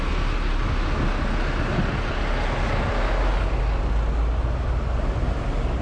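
Busy city street traffic: a steady low rumble of vehicle engines under road noise.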